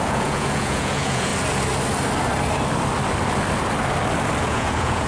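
Team car and race vehicles passing along a cobbled road behind a group of cyclists: engine and tyre noise on the cobbles, steady throughout with a low hum underneath.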